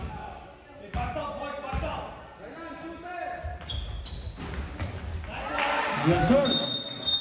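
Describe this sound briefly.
Basketball bouncing now and then on a hardwood gym floor, heard amid voices talking and calling out, all echoing in a large gym.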